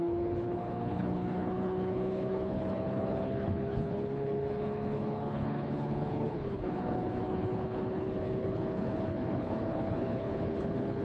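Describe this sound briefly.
Porsche 997 GT3 RS's naturally aspirated flat-six engine heard from inside the cabin, pulling hard with its pitch climbing steadily.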